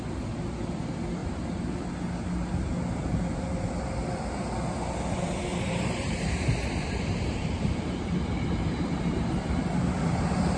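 NJ Transit passenger coaches rolling past close by: a steady rumble of wheels on rail with a low hum underneath, growing louder toward the end.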